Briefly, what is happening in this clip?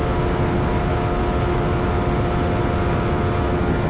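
Motorcycle engine held at a steady high-revving note at top speed, under heavy wind rush.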